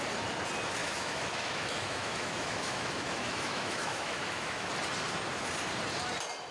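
Car assembly line noise: a steady din of machinery and overhead conveyors with scattered metallic knocks, dipping briefly about two-thirds of the way through.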